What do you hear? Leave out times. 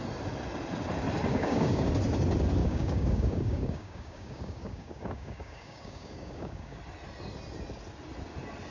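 Union Pacific intermodal freight train rolling past close by, its double-stack container well cars rumbling and the wheels clicking over rail joints.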